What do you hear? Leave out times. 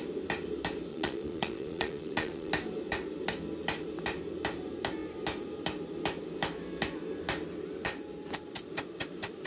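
Hand hammer striking red-hot steel bar stock on an anvil, drawing out the reins of a pair of blacksmith's tongs. A few scattered blows come first.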